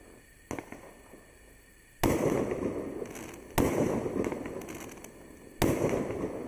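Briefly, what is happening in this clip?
A 28-shot consumer firework cake firing in sequence: a few small pops.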